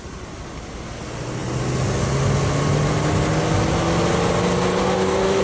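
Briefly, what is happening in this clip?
Mercedes C-Class electric radiator cooling fan spinning up to full speed.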